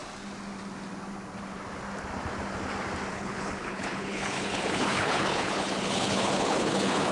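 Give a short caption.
Small ocean waves washing in between rocks onto a sandy shore.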